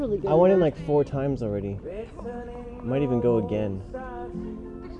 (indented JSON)
{
  "title": "Schlachtensee Berlin, Germany - lots of reasons",
  "date": "2013-07-24 22:05:00",
  "latitude": "52.44",
  "longitude": "13.22",
  "altitude": "37",
  "timezone": "Europe/Berlin"
}